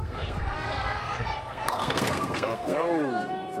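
Bowling ball landing on the lane with a knock and rolling with a low rumble, then crashing into the pins about two seconds in. Voices follow the hit, one sliding downward near the end.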